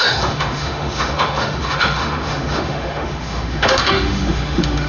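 A few light metal clicks and knocks as a bumper bolt and its hardware are fitted by hand, then a short run of rapid ticks from a socket ratchet wrench about four seconds in.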